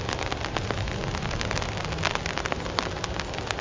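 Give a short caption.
Rain falling, with many small drop ticks over a low, steady rumble.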